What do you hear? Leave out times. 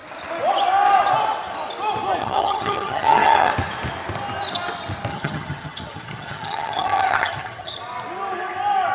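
Basketball game in play on a hardwood gym court: the ball bouncing on the floor amid players' shouts and calls, in the echo of a large hall.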